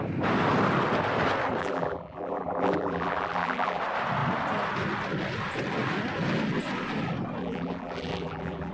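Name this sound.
wind noise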